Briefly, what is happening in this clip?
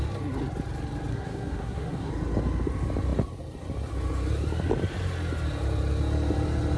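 Motor vehicle engine running while driving along a bumpy dirt track, its pitch rising and falling with the throttle, with a couple of knocks and rattles from the bumps.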